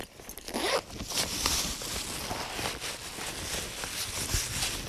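Zipper on a fabric rucksack being pulled open, with the pack's fabric and contents rustling as it is rummaged through.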